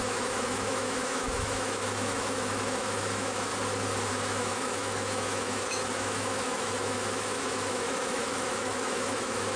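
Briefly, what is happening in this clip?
Honeybee swarm buzzing steadily as it moves into a swarm trap: the dense, continuous hum of many bees flying and crawling at the entrance.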